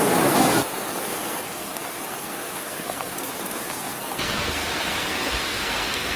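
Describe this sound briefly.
Steady hiss of rain falling on a forest.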